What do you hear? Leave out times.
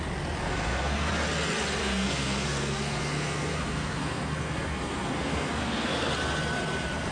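Motor vehicles, a van and a pickup truck, passing close by on the road: a steady low engine hum under a loud even rush of tyre and road noise.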